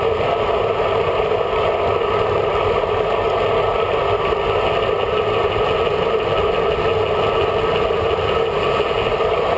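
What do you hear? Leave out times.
Steady rush of wind and road noise on a bike-mounted camera's microphone while riding at speed in a group of road cyclists.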